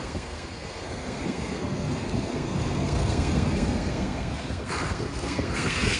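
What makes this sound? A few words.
freight train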